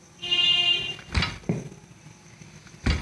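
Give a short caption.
A few sharp knocks and clicks.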